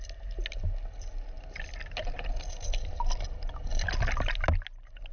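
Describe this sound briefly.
Water heard from underwater: muffled gurgling and sloshing over a steady low rumble.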